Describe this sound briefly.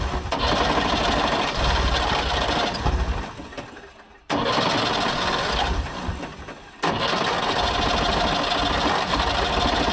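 A Trabant 601's two-cylinder two-stroke engine is turned over on its starter in a start attempt after more than 30 years standing, and seems to half-catch. It goes in three long spells.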